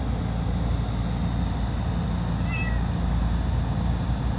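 A kitten gives a brief, faint, high-pitched mew about three seconds in, over a steady low background hum.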